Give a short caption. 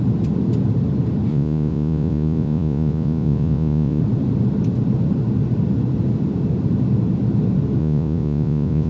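Steady low rumble inside the cabin of an Airbus A330-200 airliner in flight, the mixed noise of its jet engines and the air rushing past the fuselage.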